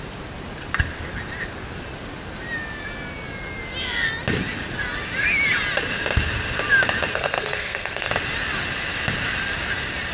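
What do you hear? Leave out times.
Distant aerial fireworks.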